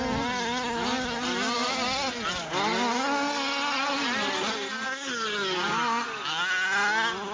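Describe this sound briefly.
Several gas-powered 1/5-scale RC cars, among them a Losi 5ive, racing with their small two-stroke engines revving up and down as they accelerate and brake around the track.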